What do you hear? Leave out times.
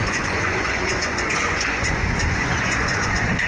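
Light knocks and clinks from an aluminium ladder as a firefighter climbs it, a few times, over a steady low outdoor rumble.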